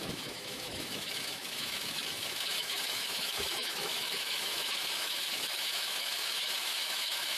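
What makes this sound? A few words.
rain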